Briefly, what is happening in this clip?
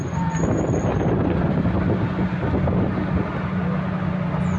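Vehicle running on the road, heard from inside the cabin: a steady engine drone with rattling and road noise.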